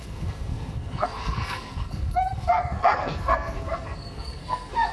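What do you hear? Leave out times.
Dog barking in several runs of short, repeated barks spread through, with pauses between the runs.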